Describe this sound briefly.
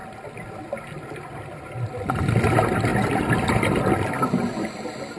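Underwater scuba diver breathing through a regulator.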